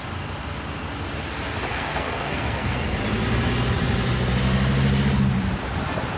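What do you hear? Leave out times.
Street traffic: a motor vehicle passes close by.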